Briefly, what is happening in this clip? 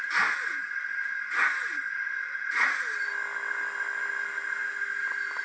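Sound-decoder steam exhaust of a Roco H0 BR 85 model tank locomotive.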